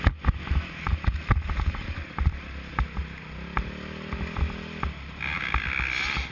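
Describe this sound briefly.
Motocross dirt bike engine heard from the rider's helmet, revving up and dropping back again and again as he rides the track.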